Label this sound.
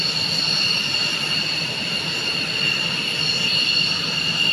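jet engine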